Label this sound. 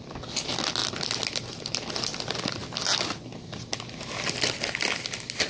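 chip bag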